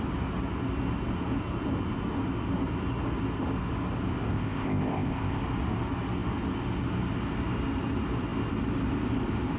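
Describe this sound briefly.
Inside the 285-series Sunrise Seto/Izumo electric sleeper train running at speed: a steady rumble and rush of wheels on the rails.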